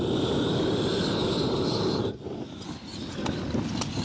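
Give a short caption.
Propane roofing torch burning with a steady rush of flame as it heats peel-and-stick roofing membrane, warming the damp membrane so it will stick.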